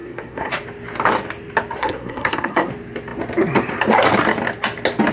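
Light clicks, knocks and rustling from handling the body shell of an RC drag car as it is lifted off the chassis, busiest about three and a half seconds in.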